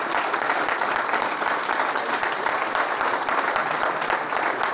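Audience applauding, with one person's loud, steady claps close to the microphone at about four a second standing out from the crowd's clapping.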